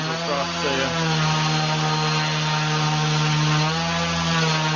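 Eachine E160 RC helicopter running at steady high throttle on a bench thrust test, its motors and main rotor giving a constant pitched hum with a noisy rush of rotor air. The tone holds steady, with a slight shift about four seconds in, as the helicopter keeps up steady thrust.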